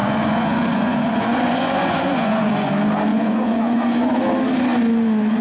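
A pack of folk-race cars racing on a gravel track: several engines running hard together, their pitch rising and falling slightly.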